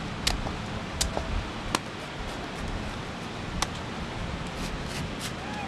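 A handful of sharp clicks and knocks, five or so spread unevenly over the seconds, from work at a street durian stall, over a steady background of street noise.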